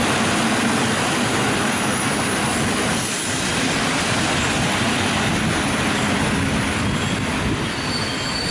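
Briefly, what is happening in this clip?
Passenger train of Intercity coaches rolling past along the platform: a loud, steady rush of wheels on rails.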